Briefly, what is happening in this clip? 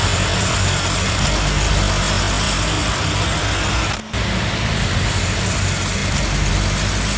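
Battery-powered motor of a homemade lawn mower spinning its cutting blade through grass: a steady whir that shifts in level now and then.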